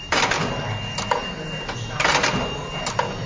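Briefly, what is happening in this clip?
Huen Chen HC-12RPA riveting machine setting rivets in draw latches.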